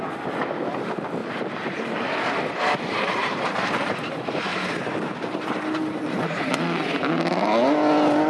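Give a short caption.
Rally cars at speed through corners, their engines rising and falling with the throttle and gear changes.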